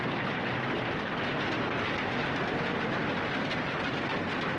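Heavy hail falling: a dense, steady clatter of many small hailstones striking the ground.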